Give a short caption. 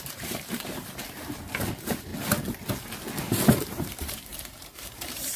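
Packaging crinkling and rustling as it is handled and opened.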